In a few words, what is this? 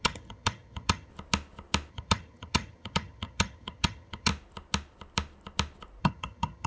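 keyboard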